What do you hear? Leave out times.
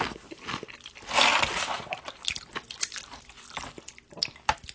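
Close-miked eating sounds: kalguksu noodles in hot clam broth slurped in several long, loud pulls, with chewing in between.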